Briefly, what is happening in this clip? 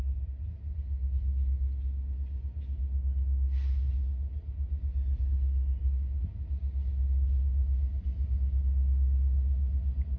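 Union Pacific diesel freight locomotives approaching under load, pulling grain loads up a grade.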